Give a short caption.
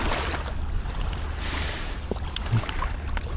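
Wind buffeting the microphone outdoors.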